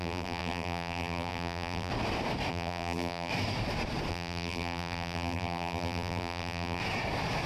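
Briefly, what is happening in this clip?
An express passenger train's coaches passing at speed close by, a steady loud rush of wheels on rail that lasts until the last coach goes by.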